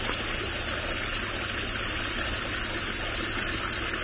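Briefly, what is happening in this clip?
Steady flow of a small stream trickling over stones, under a constant high-pitched drone of insects.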